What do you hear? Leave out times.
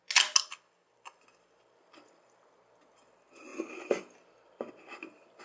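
A can of Schweppes tonic water cracked open by its ring-pull.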